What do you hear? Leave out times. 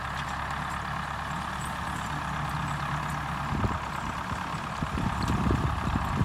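David Brown 990 tractor engine running steadily while driving a bush hog rotary mower.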